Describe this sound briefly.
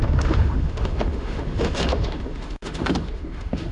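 Wind buffeting the microphone on a kayak out on choppy water, with many short splashes, clicks and knocks of water and gear against the hull.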